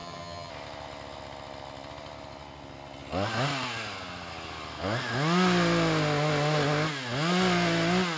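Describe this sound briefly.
Husqvarna 435 two-stroke chainsaw idling.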